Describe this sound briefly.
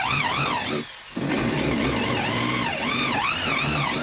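A handheld power tool's motor running in three long bursts with short pauses between them, its pitch wavering as it works under load.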